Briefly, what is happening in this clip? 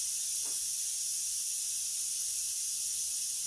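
Aluminium stovetop pressure cooker hissing steadily as steam escapes at its valve while it cooks under pressure.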